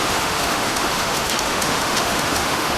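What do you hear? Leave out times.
Steady heavy rain hitting window glass: a continuous hiss peppered with sharp taps of individual drops.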